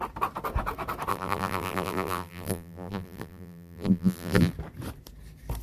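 Stylus tip tapping and scratching across a smartphone touchscreen: faint quick ticks and rubbing, with a short lull just past the middle before a few more taps.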